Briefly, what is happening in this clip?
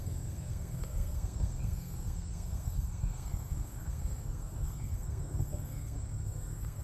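Insects chirring in one steady high tone over an uneven low rumble.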